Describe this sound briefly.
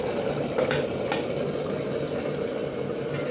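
Aluminium lid set down on a cooking pot.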